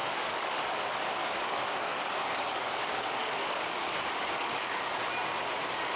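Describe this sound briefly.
Automated bottle packaging line running: conveyors carrying plastic bottles past capping and induction cap-sealing machines, giving a steady, unbroken mechanical noise.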